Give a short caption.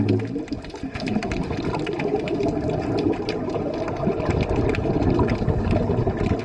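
Scuba diver's regulator heard underwater: exhaled air bubbles rush and gurgle in loud surges.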